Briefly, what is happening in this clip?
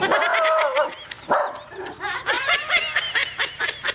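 A dog barking and yelping under an upturned bamboo basket.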